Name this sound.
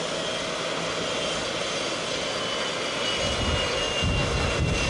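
helicopter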